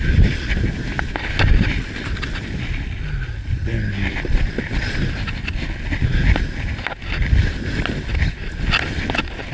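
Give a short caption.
Skis scraping and hissing over snow on a steep descent.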